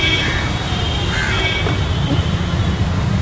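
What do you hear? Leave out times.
A bird calling several times in short calls over a steady low rumble.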